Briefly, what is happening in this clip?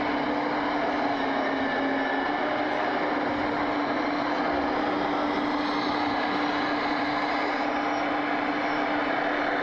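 Sound module of a radio-controlled Hitachi Zaxis excavator model playing a steady diesel engine sound, one held pitch that dips slightly now and then. A constant hum of visitors' voices lies underneath.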